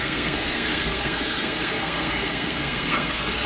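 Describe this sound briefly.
Kitchen sink faucet running steadily, its water falling into the sink and over hair being washed under the stream.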